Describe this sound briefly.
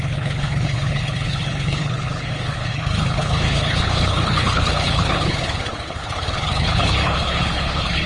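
John Deere 5039 tractor's three-cylinder diesel engine running under load as the tractor climbs a bank.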